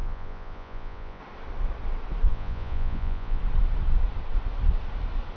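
Wind buffeting the microphone in uneven low gusts, heaviest in the second half, over the steady hiss of small waves breaking on the beach.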